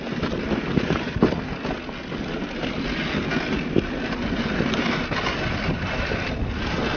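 Dirt bike ridden over a rocky, loose trail: a steady rumble with scattered sharp knocks as the wheels and suspension strike stones, and wind on the microphone.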